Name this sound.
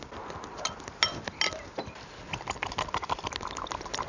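spoon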